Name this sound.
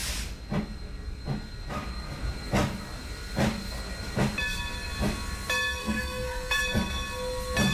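steam locomotive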